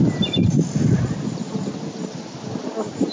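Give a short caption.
Soft rubbing and knocking of dough work on a wooden board.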